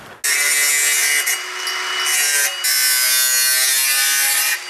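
Angle grinder cutting into a pressed-steel shifter tunnel piece held in a vise. It starts about half a second in, eases briefly in the middle, comes back under full load, then is lifted off near the end and winds down with a falling whine.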